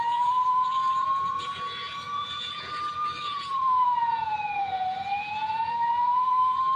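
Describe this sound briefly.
Emergency vehicle siren wailing.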